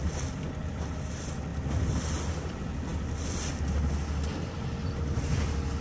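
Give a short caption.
Boat engine running with a steady low drone, over wind on the microphone and rushing water.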